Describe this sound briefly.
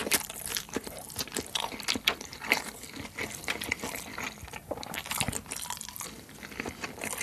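Close-miked wet chewing of a mouthful of rice and fried Spam: sticky mouth clicks, squelches and smacks in a dense, irregular run, with no pause.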